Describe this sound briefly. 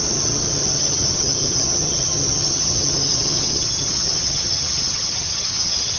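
N700S 9000-series Shinkansen train rolling into the platform on arrival with a low rumble.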